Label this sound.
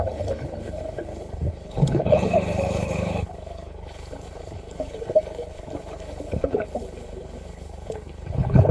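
diver bubbles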